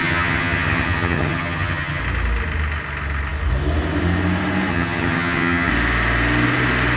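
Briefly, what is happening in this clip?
Jeep Wrangler TJ's 4.0-litre straight-six running with its serpentine belt removed, so the belt-driven accessories are stopped. It idles steadily.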